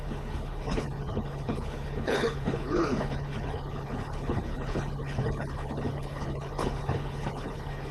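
Alexander Dennis Enviro 500 MMC double-decker bus idling at a stop, heard inside the cabin: a steady low engine hum with scattered light clicks and rattles. A short louder sound, like a cough, comes about two and a half seconds in.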